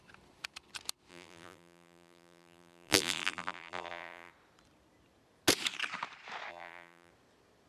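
.22 LR rimfire rifle firing two shots about two and a half seconds apart, each followed by an echo that fades over about a second. A few light clicks come in the first second.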